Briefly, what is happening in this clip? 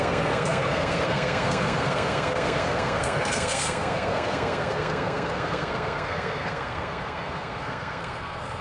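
A train running by on the rails, its rumbling, rushing noise fading steadily as it moves away.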